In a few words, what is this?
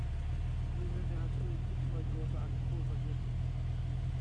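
dune buggy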